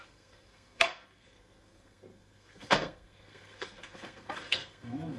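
Mamas & Papas Ocarro pushchair frame being folded: a few light clicks, then two loud sharp clacks about two seconds apart as the frame's joints and catches snap over, followed by a run of smaller rattling clicks as it settles folded.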